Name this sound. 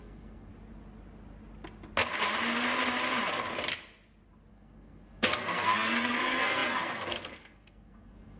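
blender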